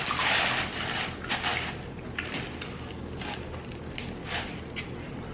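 A slice of pepperoni pizza being torn apart by hand: a crackly tearing rustle in the first second or so, then scattered small clicks and crackles as the piece is handled.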